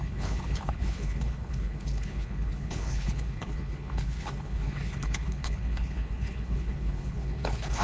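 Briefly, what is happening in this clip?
Plastic fork scraping and clicking against a foam takeout container, with the sounds of eating, over the steady low hum of a car cabin.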